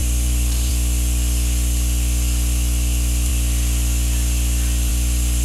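Steady low electrical mains hum with a stack of overtones and a faint hiss, unchanging throughout; no brush or paper sounds stand out above it.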